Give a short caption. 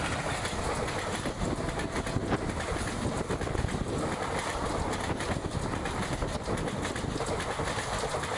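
Express train passing at full speed close by.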